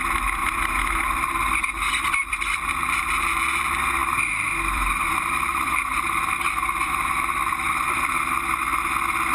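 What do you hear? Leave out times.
Honda 400EX ATV's single-cylinder four-stroke engine running as the quad is ridden.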